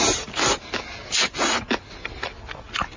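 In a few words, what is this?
eating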